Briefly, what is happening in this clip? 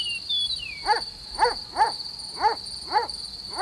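A steady, high cricket trill runs throughout. Other short calls sound over it.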